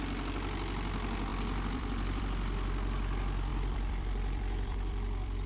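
Mahindra Yuvo Tech+ 585 4WD tractor's diesel engine running steadily while it pulls a cultivator.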